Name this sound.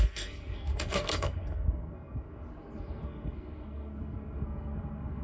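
rifle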